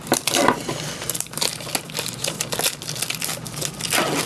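Plastic shrink-wrap being torn and peeled off a Blu-ray SteelBook case, crinkling in a quick, irregular run of crackles.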